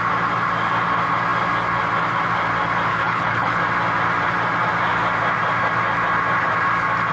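HO scale model train, a set of Southern Pacific F-unit diesels pulling freight cars, running toward the listener with a steady mechanical hum and rumble. It grows a little louder near the end as the train comes closer.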